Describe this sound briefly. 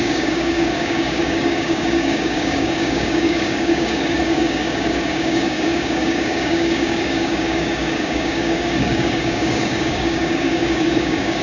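Pet blow dryer blowing on a wet dog's coat.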